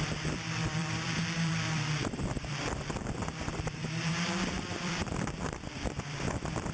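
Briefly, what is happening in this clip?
Hexacopter's six brushless motors and propellers buzzing loudly, heard from the camera on board. The pitch rises and falls several times as the throttle changes.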